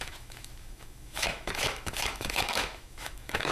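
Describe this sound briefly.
Tarot deck being shuffled by hand.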